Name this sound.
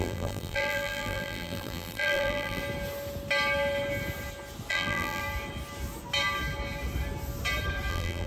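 locomotive bell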